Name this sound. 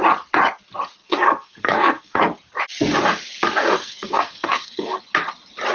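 spatula stirring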